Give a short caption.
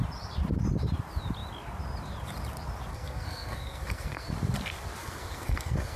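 Footsteps of a person walking along a lane.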